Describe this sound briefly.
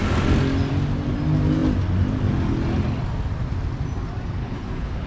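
Street ambience: a steady low rumble of passing road traffic.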